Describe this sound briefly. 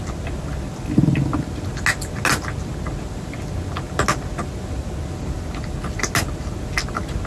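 A cat eating from a dish, chewing its food: about a dozen sharp, separate crunches at uneven intervals, with a couple of softer stretches of chewing in between.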